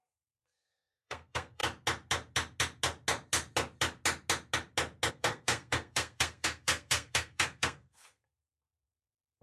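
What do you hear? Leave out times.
Small hammer rapidly peening copper rivets over their roves on a dory's lapstrake planking.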